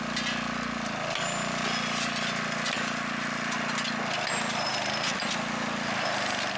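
Sledgehammer blows ringing on steel at a freshly poured thermite rail weld, knocking away the broken refractory mould: three sharp strikes about a second and a half apart, then a few lighter knocks. A small petrol engine on the trackside weld-trimming unit runs steadily underneath.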